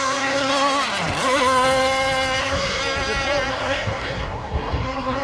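Two-stroke gas engine of a radio-controlled rigger racing boat running at speed, a high buzzing note. The pitch wavers, dips briefly about a second in, then recovers and holds steady.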